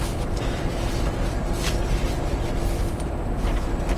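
Paper leaflets and booklets rustling faintly as they are gathered and packed back up, with a soft brush of paper about two seconds in.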